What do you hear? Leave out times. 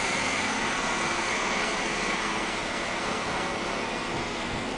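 Fiat 418 AC bus's diesel engine and drivetrain running under way, heard from inside the cabin, with road noise.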